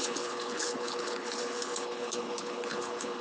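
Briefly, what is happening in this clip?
Fast-forwarded handling sounds of reflective bubble-foil insulation being wrapped around a battery and taped.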